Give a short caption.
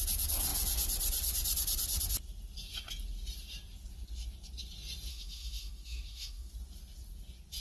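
A cordless drill spins an abrasive wheel against a wet metal lamp part with a steady hiss.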